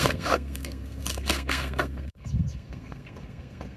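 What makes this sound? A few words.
food mixing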